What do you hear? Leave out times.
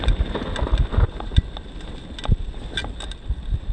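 Downhill mountain bike (YT Tues) rolling over gravel and grass: tyres rumbling, wind buffeting the microphone, and many sharp rattles and knocks from the bike.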